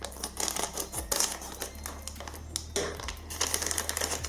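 Plastic packaging bag being pulled open and crinkled in the hands, in irregular crackling bursts, loudest about a second in and again in the second half.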